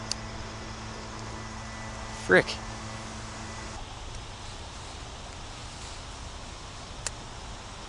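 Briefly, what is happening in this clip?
A gas-powered string trimmer or edger running at a steady pitch in the background.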